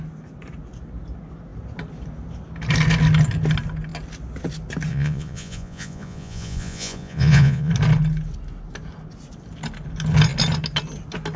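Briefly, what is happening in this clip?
Low-profile floor jack being rolled over pavement and worked into place under a car's jacking point, its casters rumbling in irregular bursts with metal clanks, clicks and scraping.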